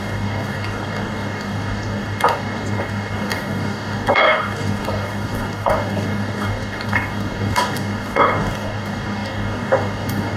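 Scattered wet squelches and clicks as a hand kneads a yogurt-and-spice marinade into raw chicken pieces in a ceramic bowl; the loudest, a little before halfway, rings briefly. A faint steady hum lies underneath.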